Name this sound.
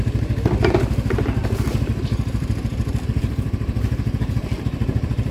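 engine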